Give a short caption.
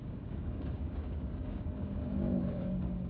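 Car driving along a road, heard from inside the cabin.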